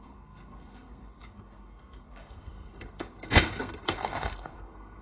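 Pop-up toaster mechanism giving one sharp metallic clatter, with a few quick rattling clicks after it, about three seconds in, over faint room noise.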